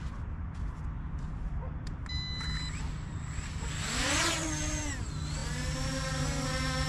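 Multirotor fishing drone beeps once, then its propellers spin up about three and a half seconds in with a rising whine and settle into a steady multi-tone hum as it lifts off carrying a bait line.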